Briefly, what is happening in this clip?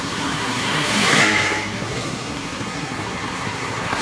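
2011 Yamaha YZF-R125's single-cylinder four-stroke engine with a Leo Vince L SBK exhaust idling.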